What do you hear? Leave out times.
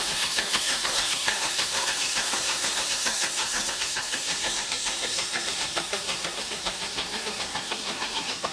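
Southern Railway Battle of Britain class three-cylinder steam locomotive climbing a steep gradient under heavy load.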